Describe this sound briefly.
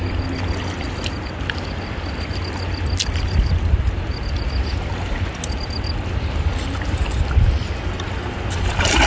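Shallow lake water lapping and trickling at the shore over a steady low rumble.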